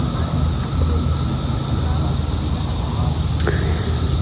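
Steady, high-pitched droning chorus of Brood X periodical cicadas, unbroken throughout, with one faint tap about three and a half seconds in.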